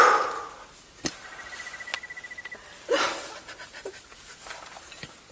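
A person's heavy, gasping breaths: a loud one at the start and another about three seconds later, with a single sharp click between them.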